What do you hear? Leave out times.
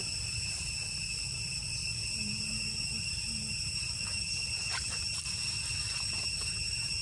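Forest ambience dominated by insects chirring in a continuous high-pitched drone, over a steady low rumble.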